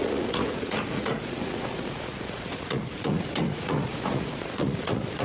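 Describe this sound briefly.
Wood being handled.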